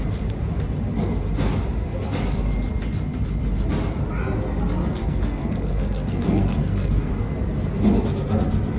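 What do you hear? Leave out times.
Fingernails being filed by hand, a file rubbing back and forth in quick, even strokes.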